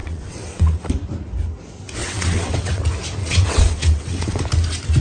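Close-up sounds of a Shiba Inu nuzzling and mouthing a person's hand: soft rustling and small wet mouth clicks, getting louder about two seconds in, with low bumps as the dog presses against the microphone.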